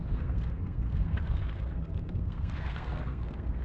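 Water lapping and splashing against the hull of a Vibe Shearwater 125 kayak moving through choppy water, the splashing picking up about three seconds in, under steady wind noise on the microphone.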